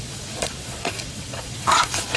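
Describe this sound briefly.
Small scissors snipping at a toy package to cut a doll's shoe free from its cardboard backing: a handful of scattered sharp snips and clicks with short rustles of card between them.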